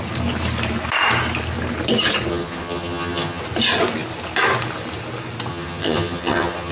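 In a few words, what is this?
spatula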